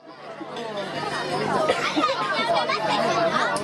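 Several people talking over one another, a babble of conversation that fades in from silence over the first second.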